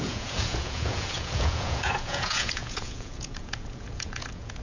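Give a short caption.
Scattered rustling and clicking from handling a mobile phone and a slip of paper.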